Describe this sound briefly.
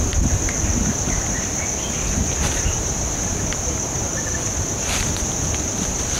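Insects droning in the forest in one steady high-pitched note, faint, with a few scattered faint ticks and snaps.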